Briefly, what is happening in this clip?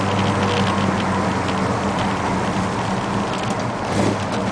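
1971 Plymouth Satellite's 360 V8, heard from inside the cabin while driving.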